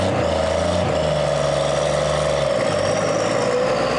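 Turbocharged diesel pickup engine at full throttle, pulling a sled under heavy load and pouring black smoke. The engine drone is steady, the low note changes about two and a half seconds in, and a faint high turbo whistle rises over it.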